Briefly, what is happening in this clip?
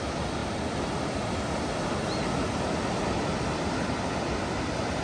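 Ocean surf breaking on a sandy beach: a steady wash of wave noise.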